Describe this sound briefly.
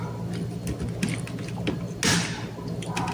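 Close-up eating sounds of a person chewing fish: scattered faint clicks and mouth noises.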